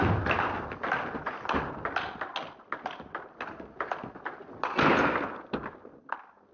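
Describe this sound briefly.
Table tennis rally: a celluloid ball clicking off rubber bats and the table in quick alternation, with the hits echoing in a sports hall.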